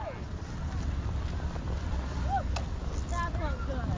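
Wind buffeting the microphone, a steady low rumble, with brief snatches of people's voices about two and a half and three and a half seconds in.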